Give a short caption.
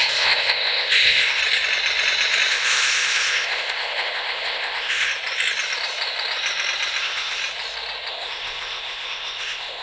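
Simulated truck engine sound from an ESP32 RC engine sound controller, played through the small loudspeaker on a WPL B36 Ural RC truck, tinny with hardly any bass. Its note and loudness change several times as the virtual manual transmission is run through its gears, starting in first.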